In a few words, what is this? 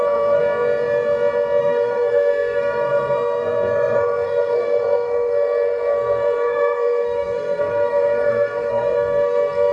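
siren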